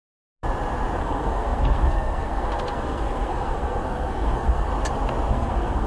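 A second of dead silence, then the steady low rumble of a car driving, recorded from inside the cabin, with a few faint ticks.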